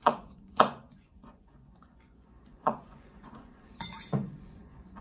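Kitchen knife chopping a mushroom stalk on a chopping board: three sharp knocks in the first three seconds. About four seconds in comes a clatter with a ringing chink as the knife knocks against the bowl while the pieces are pushed in.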